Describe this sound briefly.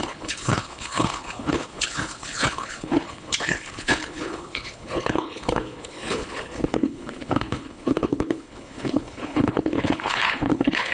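Hard, clear ice cubes being bitten and chewed, close-miked.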